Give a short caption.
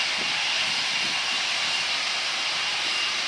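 Airbus A320-232's IAE V2527 jet engines running at taxi power.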